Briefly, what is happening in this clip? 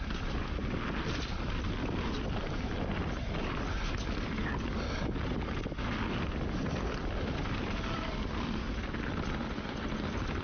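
Wind buffeting the camera microphone as a full-suspension mountain bike, a 2020 Rocky Mountain Instinct BC, rolls fast down a rough trail, with frequent short knocks and rattles from the bike going over rocks and roots.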